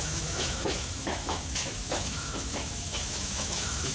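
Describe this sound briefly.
Marinated ranchera steak sizzling on a hot charcoal grill grate, a steady hiss with scattered crackles and pops.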